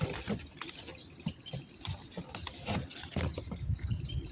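Pliers clamped on a young crystal guava branch and twisted around it to strip a ring of bark, giving scattered clicks and scrapes, the sharpest a little under three and a half seconds in. Behind it, a steady high-pitched insect drone.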